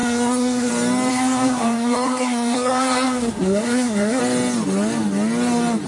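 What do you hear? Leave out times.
Naturally aspirated two-stroke Polaris Khaos snowmobile engine running hard.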